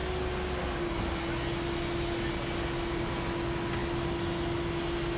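Concrete pump truck running during a pour: steady mechanical drone with a held whine.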